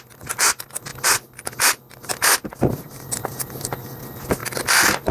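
Cordless impact driver backing out small T20 Torx screws in short trigger bursts about every half second, then one longer burst near the end.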